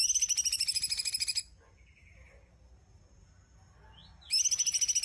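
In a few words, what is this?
leafbird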